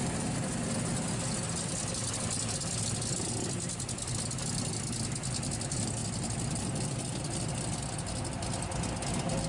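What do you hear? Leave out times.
Modified split-bumper Chevrolet Camaro driving slowly past.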